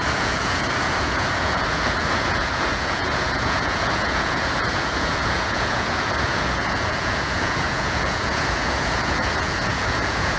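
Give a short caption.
Floodwater pouring through a dam's gate openings and over its spillway: a loud, steady rush of churning white water.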